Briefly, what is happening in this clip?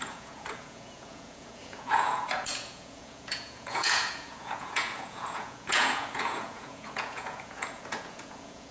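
Plastic LEGO bricks and wheels clicking and knocking as they are handled and set on a wooden table.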